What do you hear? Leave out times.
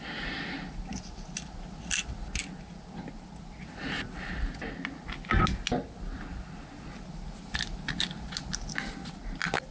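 Small metal parts of a Kubota diesel injection pump clicking and tapping as they are fitted back in by hand, in scattered single clicks with a few brief soft scrapes.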